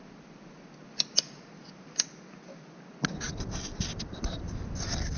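A few sharp, light clicks, then, a little past halfway, a louder run of scratching and handling noise with many small clicks.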